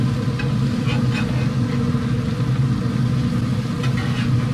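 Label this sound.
grill sizzle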